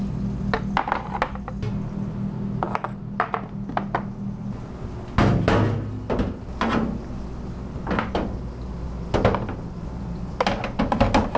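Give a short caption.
Black steel Detroit-style pizza pans knocking and clattering against each other and a steel counter as they are handled, over a steady low hum.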